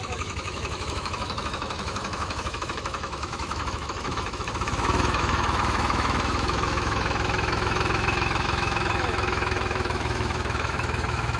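Farmtrac 60 tractor's diesel engine running, then revving up about four and a half seconds in and holding at higher, louder revs as the tractor moves off through the mud.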